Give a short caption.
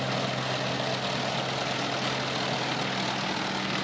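Engines of a column of military vehicles, tracked armoured vehicles and a KamAZ truck, running steadily as they drive past one after another. The engine note changes as one vehicle gives way to the next.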